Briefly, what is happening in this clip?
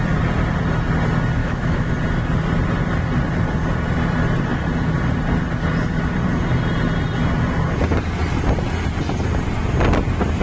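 Auto-rickshaw engine running steadily at cruising speed, heard from inside the open cab with road and traffic noise around it.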